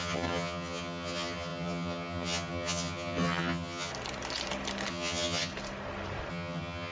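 Foil-plastic Magic: The Gathering booster pack wrapper being torn open and crinkled by hand. It makes a few small crackles, the loudest burst a little before halfway, then a quick run of crinkles that dies down about five and a half seconds in.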